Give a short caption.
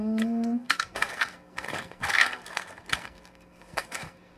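Small beads clicking against each other and a little plastic zip-lock bag crinkling as the bag is handled and searched through.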